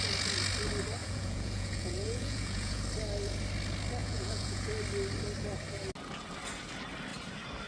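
Piston engines of a large twin-engined aircraft running steadily on the runway, a loud low drone, with a voice talking over it. About six seconds in the sound cuts off abruptly to a quieter, different engine sound.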